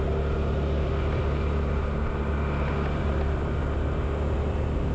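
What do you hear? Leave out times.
A vehicle engine running at a steady speed while on the move.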